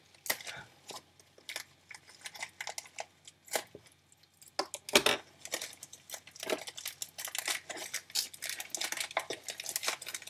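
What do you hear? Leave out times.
A mailed package being torn open by hand, its wrapping ripped, crinkled and rustled in irregular bursts, with small knocks.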